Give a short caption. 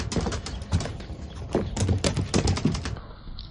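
Quick, uneven footsteps crunching on dry grass and fallen leaves.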